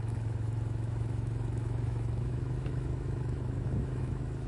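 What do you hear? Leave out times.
ATV engine running at a steady, even pitch while riding along a dirt trail.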